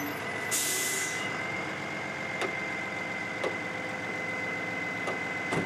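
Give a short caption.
Diesel engine of a Freightliner M2 recycling truck with a Heil Retriever body, running steadily while parked.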